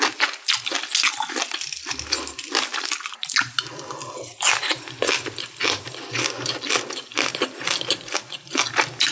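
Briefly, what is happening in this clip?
Close-miked eating sounds.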